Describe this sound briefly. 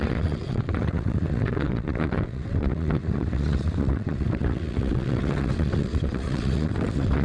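Wind rushing over the microphone of a motorcycle riding at speed, a steady loud rumble with engine and road noise underneath.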